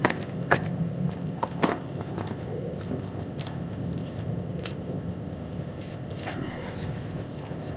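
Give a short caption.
German Shepherd chewing raw chicken feet, with irregular sharp crunches as the feet break between its teeth.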